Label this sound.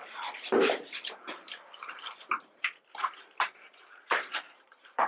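footsteps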